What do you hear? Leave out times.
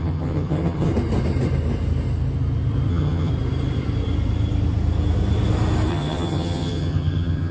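MBTA push-pull commuter train arriving, cab car first.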